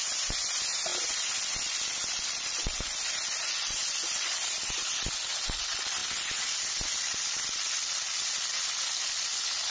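Freshly washed beetroot sticks frying in hot oil in a metal kadai, a loud steady sizzle and hiss of steam from the wet beetroot. A metal spatula knocks against the pan about six times in the first seven seconds as they are stirred.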